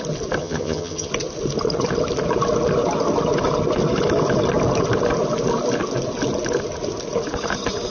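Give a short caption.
A scuba diver breathing underwater.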